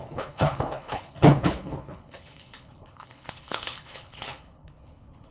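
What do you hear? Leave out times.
Hands opening a hockey card hobby box and pulling out its foil card packs.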